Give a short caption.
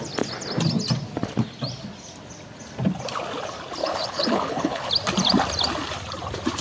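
Muddy floodwater sloshing and splashing around a person wading knee-deep.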